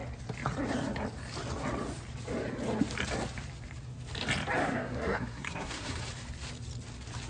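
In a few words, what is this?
puppy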